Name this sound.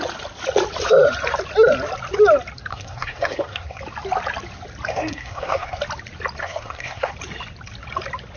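water splashing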